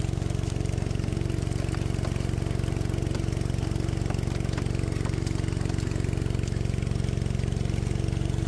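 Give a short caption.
Small gasoline engine of a suction gold dredge running steadily at constant speed, driving the dredge's water pump.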